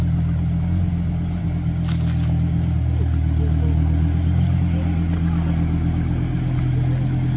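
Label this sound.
car engine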